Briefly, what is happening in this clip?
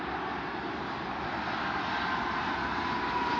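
Jet engines of an SAS Airbus A320neo airliner landing.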